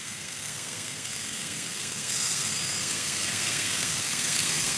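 Sausages sizzling on the grates of a grill turned up to high heat: a steady hiss that grows louder about two seconds in.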